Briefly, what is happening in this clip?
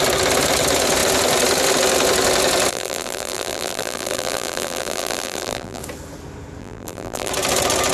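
Janome electric sewing machine stitching an eighth-inch seam around the edge of fabric layered on stabilizer.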